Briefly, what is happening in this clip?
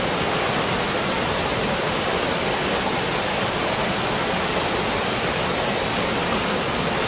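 Steady, even rushing of water, unbroken throughout.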